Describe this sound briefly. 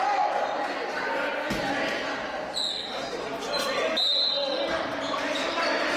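Live basketball game sounds echoing in a large gym: a basketball bouncing on the floor, players and spectators calling out and talking, with short high squeaks scattered throughout.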